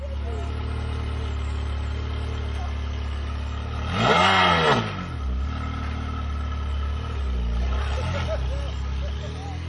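Ferrari V8 engine idling. About three and a half seconds in it is revved once sharply, its pitch rising and falling back within about a second, the loudest moment. Near the end it gets a couple of lighter throttle blips.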